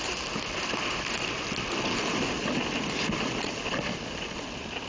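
Snowboard sliding over snow: a steady hiss with scattered small crackles, and two sharper knocks a little past the middle.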